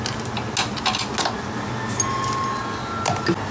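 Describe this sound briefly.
Scattered light metallic clicks and ticks of hand tools and bolts as engine-mount bolts are turned in, over a faint steady low hum.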